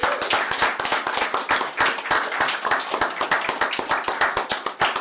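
A small group of people clapping, loud and dense, in applause.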